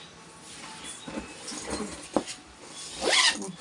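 A leather duffel bag being handled: soft rustling and a sharp click of its hardware, then its zipper pulled open a little after three seconds in.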